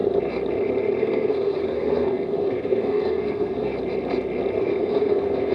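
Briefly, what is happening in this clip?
Off-road buggy's engine running steadily as it is driven along a dirt track, picked up by a camera mounted on the buggy itself.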